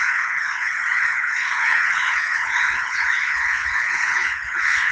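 Many house crows cawing continuously, their calls overlapping into one steady, dense chorus.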